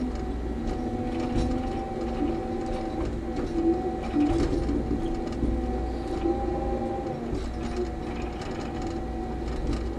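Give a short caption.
Cat D6K crawler dozer heard from inside its cab, its diesel engine running steadily under load while it rips frozen ground with the rear shank. Track clatter and scattered sharp knocks run through it.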